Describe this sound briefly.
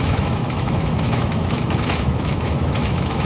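Bus engine running, heard from inside the moving bus, with light rattles and clicks.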